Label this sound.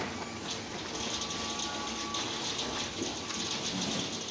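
metal shredder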